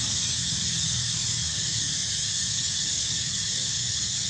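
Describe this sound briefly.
Steady outdoor chorus of insects, a high continuous shrill hiss.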